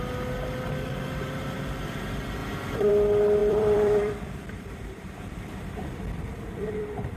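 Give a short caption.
Twin-turbocharged C8 Corvette's 6.2-litre V8 at full throttle, heard from inside the cabin, its drone climbing slowly in pitch.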